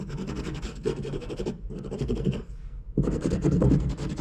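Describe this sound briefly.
Abrasive strokes rubbing and scraping over a welded patch on a polypropylene gas tank, smoothing the plastic weld down.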